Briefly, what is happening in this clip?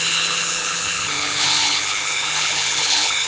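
Handheld Dremel rotary tool running at high speed, its small bit drilling and grinding into the bare diecast metal body of a toy car, the motor's note shifting a few times as the bit bites.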